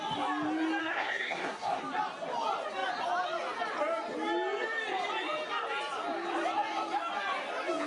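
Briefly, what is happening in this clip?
Many voices talking over one another at once, loud and continuous, like a group of actors all speaking together.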